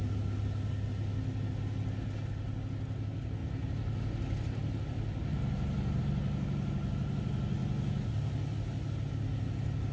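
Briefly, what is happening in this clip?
Heavy truck's diesel engine droning steadily, heard from inside the cab while cruising.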